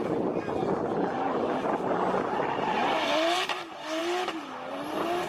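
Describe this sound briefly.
BMW E36 coupe drifting: its engine revs up and down again and again as it slides, with tyres spinning and squealing on the asphalt.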